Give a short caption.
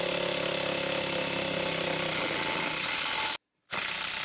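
Ryobi P1870 18V One+ impact driver hammering continuously in reverse as it backs a long screw out of a wooden beam.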